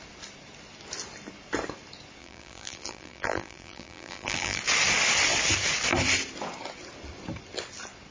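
Close-up eating sounds: scattered bites and crunches of fresh coconut flesh being chewed. About halfway there is a louder, noisier stretch of about two seconds that ends in a sharp click.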